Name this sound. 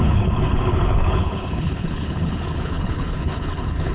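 motorcycle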